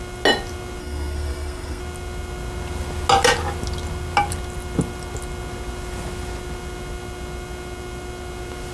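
A metal serving spoon clinks a few times against a ceramic plate, with soft wet sounds, as pieces of stewed lamb and prunes are set onto rice. The loudest is a quick double clink about three seconds in, and a faint steady hum runs underneath.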